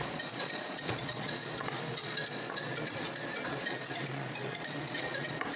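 Spatula stirring and scraping chopped onion and garlic around a metal pan, with repeated short scrapes over the sizzle of the sauté.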